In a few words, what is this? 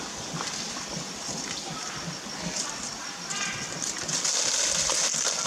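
monkey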